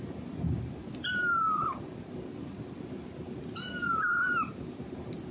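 A kitten meowing twice, short high-pitched cries about two and a half seconds apart.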